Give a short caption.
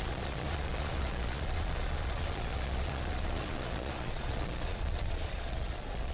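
A boat's engine running steadily under a loud rush of wind and water.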